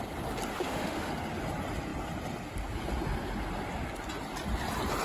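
Shallow water lapping and trickling over rocks and pebbles, a steady wash with small scattered splashes, swelling a little louder near the end.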